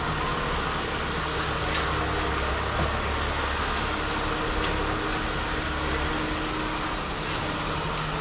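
A vehicle engine idling with a steady low hum over the general noise of a city street. The hum eases off about two-thirds of the way through.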